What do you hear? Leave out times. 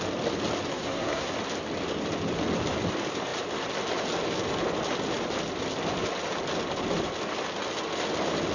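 Steady hiss of rain and road noise heard from inside a car driving in the rain.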